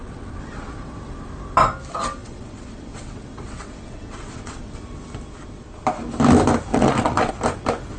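Plastic cling film being put over a plastic food container on a stainless steel counter: a sharp knock about two seconds in, then a couple of seconds of plastic rustling and rubbing near the end.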